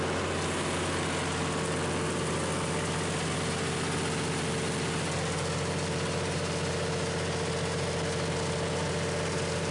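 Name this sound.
diesel generator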